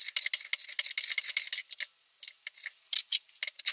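Hand planes being handled on a wooden workbench: a dense run of light clicks and scrapes for the first couple of seconds, then after a short pause a few sharper knocks about three seconds in.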